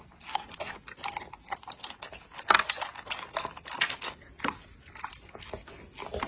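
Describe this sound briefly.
Labrador retriever chewing and crunching its food, dry kibble and chewy meat, in many irregular crunches and bites.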